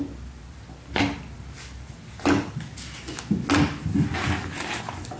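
Butter slime being pressed and stretched by hand on a tabletop, making small pops and clicks about once a second, then a quicker run of them near the end.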